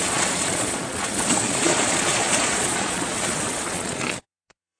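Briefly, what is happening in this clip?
Water noise around a slalom kayak being paddled on flat water.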